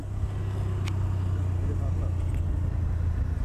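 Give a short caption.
Motorcycle engine running steadily at cruising speed, heard from the rider's seat as a low, even drone.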